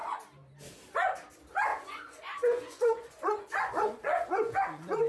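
Dog barking over and over, a quick string of short barks starting about a second in.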